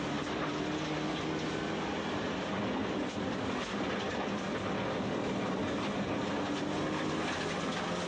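Rally car engine running hard, heard from inside the cabin, its pitch rising and falling through the gears, over a constant roar of tyres on gravel with stones clattering against the underbody.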